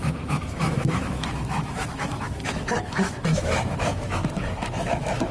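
Rottweilers panting while they gnaw and tug at an old car tyre, with scattered clicks and scrapes of teeth on the rubber and one sharp knock about half a second in.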